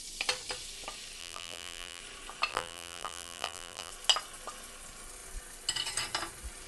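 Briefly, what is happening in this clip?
Ginger-garlic paste frying in hot oil in a non-stick wok, stirred with a wooden spoon.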